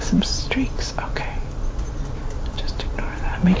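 A quiet, soft-spoken voice making a couple of brief whispered sounds, with faint small clicks and taps from handling a nail polish brush and a paper template.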